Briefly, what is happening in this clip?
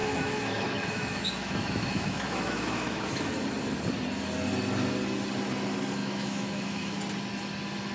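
A heavy engine lathe running, spinning a long trolley axle tube in its chuck: a steady mechanical drone of motor and gearing.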